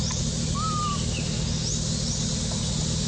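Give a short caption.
Outdoor ambience.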